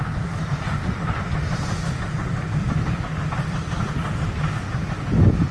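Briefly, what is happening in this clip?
Steam train passing: Port Talbot Railway/GWR 0-6-0ST saddle tank No. 813 working a rake of coaches, with steam from its safety valve and wheels running over the rails.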